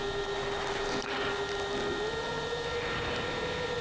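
A steady mechanical hum over a hiss, its pitch stepping up slightly a little over halfway in, with one brief high chirp about a second in.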